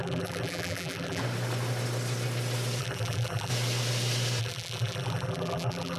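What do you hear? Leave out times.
Drill press running with a hole saw cutting through a plastic bucket lid.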